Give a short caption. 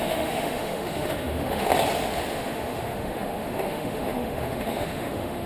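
Ice hockey play: skates scraping across the ice and sticks clacking.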